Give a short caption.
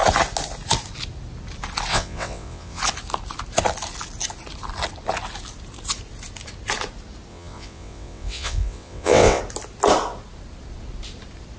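Thick glitter slime being pulled out of a plastic container and handled into a glass dish: irregular sticky crackling and tearing sounds, with a few sharp clicks and pops.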